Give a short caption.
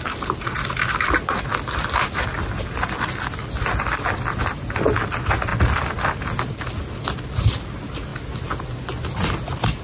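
Guinea pigs crunching dry pellets.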